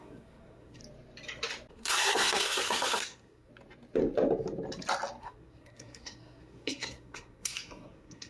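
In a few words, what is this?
cordless drill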